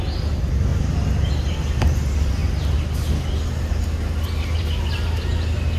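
Steady low outdoor rumble with faint, short high chirps and squeaks over it, and a single sharp click about two seconds in.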